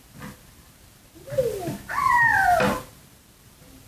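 A young child's voice: two high calls in quick succession, each falling in pitch, starting about one and a half seconds in, the second one longer and louder.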